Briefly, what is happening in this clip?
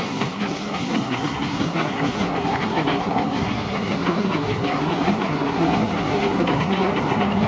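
10¼-inch gauge miniature steam locomotive pulling away with its cylinder drain cocks open: a hiss of steam with a regular chuff of exhaust beats that quickens as it gathers speed.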